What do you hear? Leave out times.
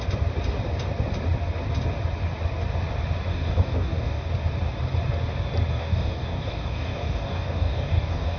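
Passenger train running along the track, heard from inside a carriage: a steady low rumble of wheels on rails.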